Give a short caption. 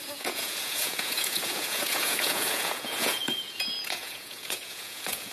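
Hatchet chopping branches off a fallen conifer.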